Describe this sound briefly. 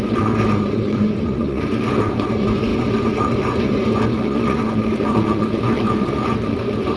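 Dishwasher running a wash cycle, heard from inside the tub: the circulation pump's steady hum under the hiss and splash of water from the spinning lower spray arm.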